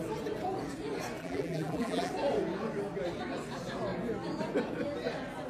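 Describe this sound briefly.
Indistinct chatter of several people talking at once in a large room, no single voice standing out.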